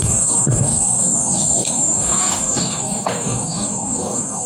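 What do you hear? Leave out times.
Steady high-pitched insect chirring with short repeated chirps, broken by scattered sharp knocks and clicks.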